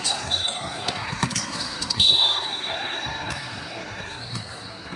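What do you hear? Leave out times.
Indoor basketball game sound in a large, echoing gym: overlapping voices of players and spectators, with a basketball bouncing on the hardwood court.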